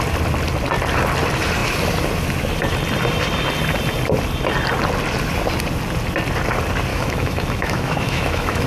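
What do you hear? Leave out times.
Goat-trotter curry sizzling in a steel kadhai as liquid is ladled in and the masala is stirred with a wooden spatula.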